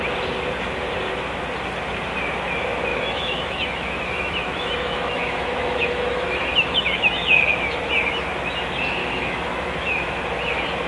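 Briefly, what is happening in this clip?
Great blue heron nestlings making their mewing, chirping calls in the nest: a steady stream of short high chirps over a steady low drone.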